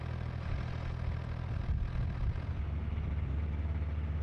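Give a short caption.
Large farm tractor engines running hard and revving in deep mud, the sound changing with each short clip.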